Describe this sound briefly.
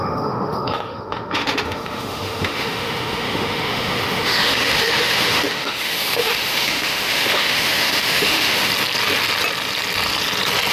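Mushrooms sizzling as they fry in hot mustard oil in a metal kadai, with a steel spatula scraping and stirring them.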